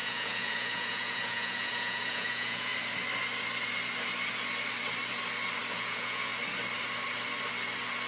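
Electric treadmill running at a steady speed: an even motor whine with a high tone that creeps up slightly, over the hiss of the moving belt.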